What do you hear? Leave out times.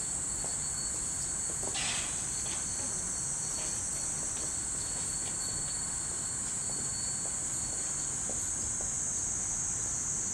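Cicadas droning in a steady high-pitched hiss, with faint scattered clinks from rows of hanging metal furin wind chimes.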